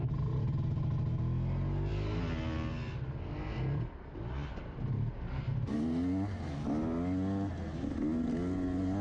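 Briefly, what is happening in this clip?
Off-road motorcycle engine revving up and down, its pitch repeatedly rising and falling as the throttle opens and closes.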